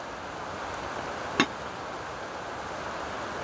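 Steady rain falling, an even hiss, with one sharp click a little under one and a half seconds in.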